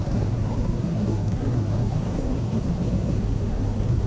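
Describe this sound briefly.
Light aircraft's engine and propeller running steadily, heard inside the cabin as a low hum under a rush of air.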